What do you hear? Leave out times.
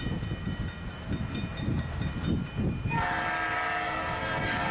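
Railroad crossing bell ringing in a fast, steady rhythm as the crossing activates for an approaching train, with wind gusting on the microphone.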